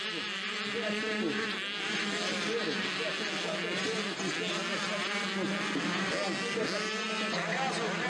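Several small two-stroke dirt bike engines racing, their pitch repeatedly rising and falling as the riders open and close the throttle around the track.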